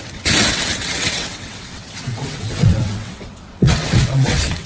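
Plastic packaging bags rustling as wrapped parts are handled, with two sharp knocks about three and four seconds in.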